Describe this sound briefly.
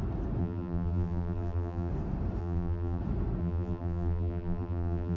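Steady low rumble of a car driving along the road: tyre and engine noise with no change in pace.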